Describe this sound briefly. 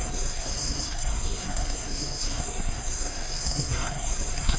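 Rainforest insect chorus: a steady high trilling.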